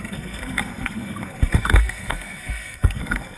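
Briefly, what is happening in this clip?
Scuba diver's exhaled bubbles from the regulator, heard underwater.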